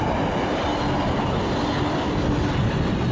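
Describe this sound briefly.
Container freight train's wagons rolling past, wheels running steadily on the rails.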